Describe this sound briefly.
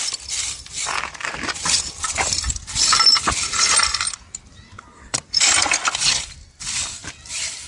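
A small metal scraper rasping over a concrete path in a run of short strokes, with gritty scratching and light clinks.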